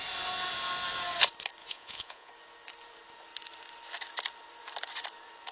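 Power drill running steadily for about a second and a half, then stopping suddenly; scattered light clicks and taps follow.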